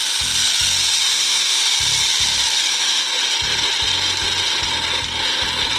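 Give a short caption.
A 3D-printed stacked planetary gearbox driven by a 5010 brushless motor, running steadily with no load and making a loud, harsh gear noise. Its printed gears are straight-cut and have not been lubricated yet; the maker puts the noise down to their high pressure angle, loose printed clearances and straight-cut teeth.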